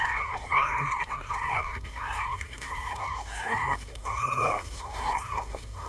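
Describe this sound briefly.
A litter of newborn German Shepherd puppies, only hours old, squeaking and whimpering together.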